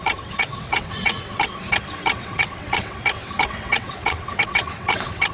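Clock ticking, a steady run of sharp ticks about three a second.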